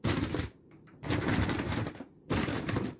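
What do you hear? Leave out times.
Brown paper take-out bag crinkling and rustling as a cat moves about inside it: several short bursts.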